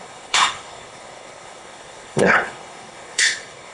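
Two sharp single clicks, about three seconds apart, over a quiet room.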